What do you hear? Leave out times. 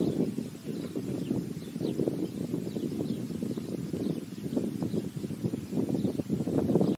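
Horse standing.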